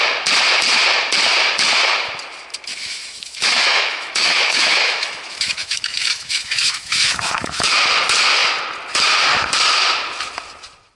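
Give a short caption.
Rapid gunfire.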